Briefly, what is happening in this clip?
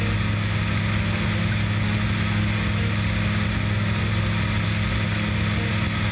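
Aero Adventure Aventura II light amphibian's engine and propeller droning steadily in cruise flight, with a constant low hum over a rushing haze of airflow.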